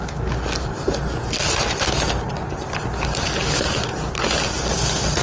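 Crinkling and rustling of a clear plastic sheet as a cat is scratched and shifts against it, in short irregular bursts, loudest about one and a half seconds in.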